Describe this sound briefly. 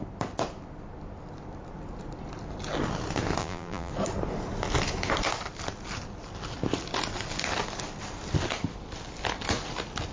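Clear plastic wrapping crinkling and rustling as it is pulled off a box, with sharp clicks and knocks from the box being handled.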